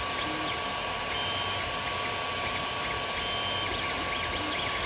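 Creality Ender 3 3D printer printing: a steady whir of its cooling fans, with short stepper-motor whines that change pitch as the print head and bed move.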